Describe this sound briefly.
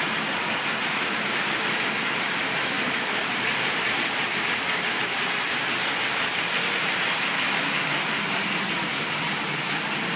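Lego model trains running on the layout's track, their small electric motors and wheels making a steady whir.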